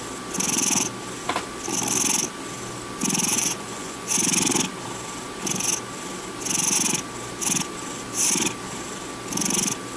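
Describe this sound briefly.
Domestic cat purring close up.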